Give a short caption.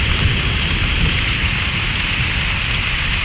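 Thunderstorm heard through a trail camera's microphone.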